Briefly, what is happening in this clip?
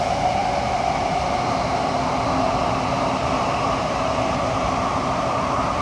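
Kawasaki–CRRC Qingdao Sifang T251 metro train running at speed through a tunnel, heard from inside the passenger car: a steady rushing rumble with a faint steady hum underneath.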